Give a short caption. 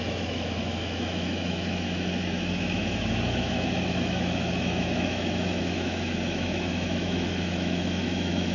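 Kubota L5018 tractor's four-cylinder diesel engine running steadily under load while tilling a rice paddy, growing gradually louder as it comes closer.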